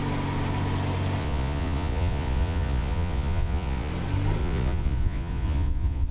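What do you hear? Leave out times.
Lamborghini Veneno's V12 idling steadily as the car creeps down off the trailer ramps and onto the road.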